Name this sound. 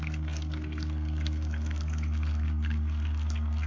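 trickling water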